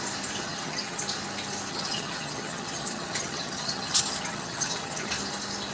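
Steady low background hiss with a constant low hum: room tone picked up by the recording microphone, with one faint click about four seconds in.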